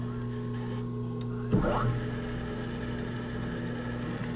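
Steady electrical hum of a rotary phase converter, then about two seconds in the milling machine's three-phase spindle motor switches on with a sudden jolt and keeps running, turning a boring head in low range.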